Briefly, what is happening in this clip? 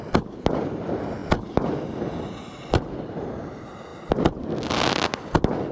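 A multi-shot firework cake firing.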